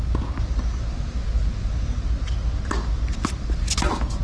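Tennis ball struck by rackets and bouncing on the court: a few sharp knocks in the second half, the loudest about four seconds in, over a steady low rumble.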